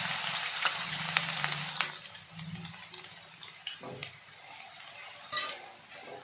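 Chopped onions dropped into hot oil in a nonstick kadai, sizzling hard at first; the sizzle dies down about two seconds in. A spatula then stirs the onions in the oil, with a few light taps and scrapes against the pan.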